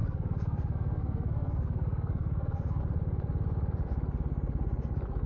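Royal Enfield Classic 350's single-cylinder engine running at a steady, even beat as the motorcycle is ridden along a rough dirt trail.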